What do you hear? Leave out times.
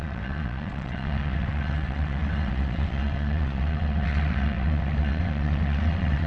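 Union Pacific diesel-electric freight locomotives working under power as the train gets moving.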